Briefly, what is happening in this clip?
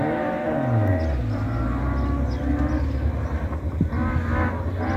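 Rally car engine running hard on a gravel stage.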